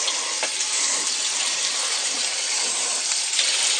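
Water rushing steadily through a hose as a hydronic heating system is flushed with fresh water to clear out the old antifreeze and sludge.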